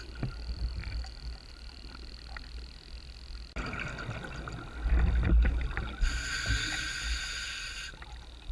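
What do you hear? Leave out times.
A scuba diver breathing underwater, heard through a GoPro's housing.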